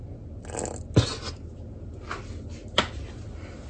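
Squeeze bottle of tomato sauce being handled: a short sputter of sauce and air, with a sharp click about a second in and another near three seconds.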